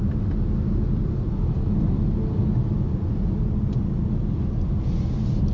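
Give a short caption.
Cabin sound of a BMW 750d xDrive, with its 3.0-litre quad-turbo straight-six diesel, cruising at steady motorway speed. A steady low rumble of tyre and road noise blends with the engine's drone, and a few faint whooshes come and go.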